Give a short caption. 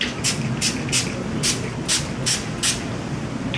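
Small pump spray bottle of Liquid Ass fart spray being squirted in a quick series of short spritzes, over a low room hum.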